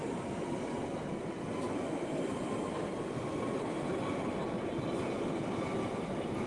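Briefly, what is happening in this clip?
London Underground 1992 Stock train departing and gathering speed, its wheels running over the pointwork in a steady rumble with a faint whine rising in pitch.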